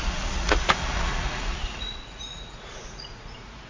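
A low rumble with two sharp clicks close together about a second in. After about two seconds it gives way to a quiet background with a few faint, high, short tones.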